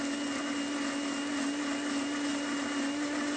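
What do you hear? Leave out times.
White countertop electric blender grinding red chilli paste.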